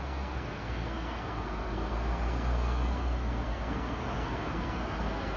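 Road traffic: a steady low engine rumble with a wash of street noise, swelling a little in the middle.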